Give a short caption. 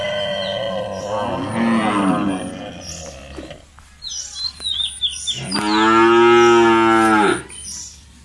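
Cattle mooing repeatedly: two single calls early.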